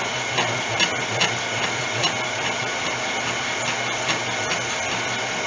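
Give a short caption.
Bench-top combo lathe/mill spindle running steadily with a 2-inch boring head, its motor giving an even whine made of several tones. The boring bar takes a light finishing cut of about two thousandths in a bore.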